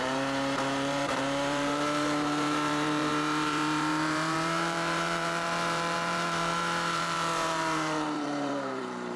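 Portable fire-pump engine running flat out at high revs under load, pumping water to the nozzles. The pitch climbs a little about halfway through, then sags near the end as the sound fades.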